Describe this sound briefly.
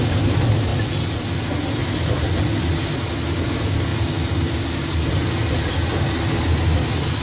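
Large mining dump truck driving along a haul road, heard from its cab: a steady low diesel rumble with a high whine that wavers up and down in pitch.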